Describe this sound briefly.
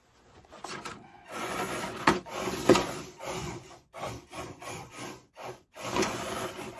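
Small 3D-printed combat robots driving and shoving each other across a wooden arena floor: stop-start bursts of plastic scraping and rubbing on the wood.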